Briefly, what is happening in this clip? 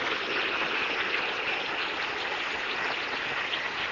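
Musique concrète.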